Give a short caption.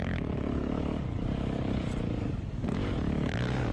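A racing vehicle's engine under hard use, its pitch climbing and dropping again and again as it accelerates and slows through corners, over a steady rushing noise.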